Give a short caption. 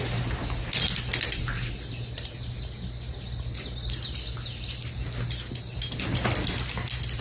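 Metal collar tags jingling in short, bright bursts as two dachshunds wrestle.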